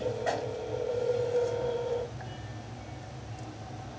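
Telephone ringback tone, the line ringing at the other end of a call: one steady tone about two seconds long, then a pause. A single click comes about half a second in.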